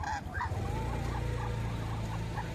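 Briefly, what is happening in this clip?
Native chickens and ducks calling as they feed.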